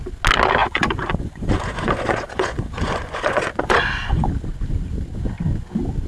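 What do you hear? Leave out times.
Knocks and rattling against the hull of a small rowboat.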